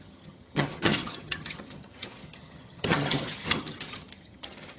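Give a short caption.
Large slip-joint pliers clanking, clicking and scraping on the steel of a forklift power steering cylinder as they grip, turn and are reset on its stiff, fine-threaded end, which is being unscrewed a bit at a time. The noises come in irregular clusters of sharp metal knocks.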